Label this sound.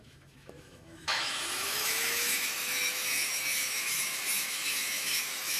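jigsaw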